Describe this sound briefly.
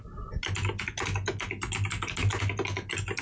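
Typing on a computer keyboard.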